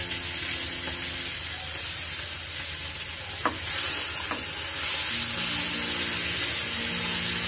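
A coarsely ground paste sizzles as it fries in hot mustard oil in a nonstick frying pan while a spatula stirs it. The sizzle grows louder about halfway through as the paste is spread around the pan, with a couple of light spatula taps against the pan near the middle.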